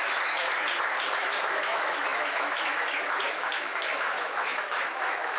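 Spectators applauding steadily, a dense patter of many hands clapping, for a footballer leaving the pitch.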